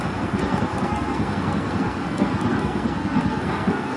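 Steady background noise: a low rumble with hiss, with no distinct event.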